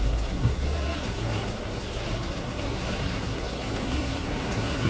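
Steady low background rumble with no distinct event, a little stronger at the start.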